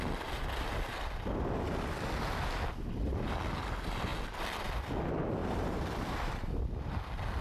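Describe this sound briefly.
Wind rushing over an action camera's microphone during a downhill ski run, with skis running over groomed snow.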